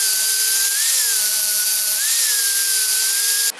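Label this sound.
angle grinder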